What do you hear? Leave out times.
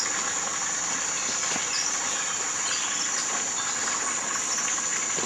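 Steady, high-pitched drone of insects, with small scattered chirps and ticks over it.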